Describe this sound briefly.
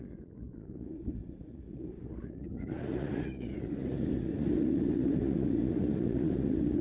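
Wind buffeting an action camera's microphone during a tandem paraglider's launch and flight: a heavy, low rushing that swells and eases.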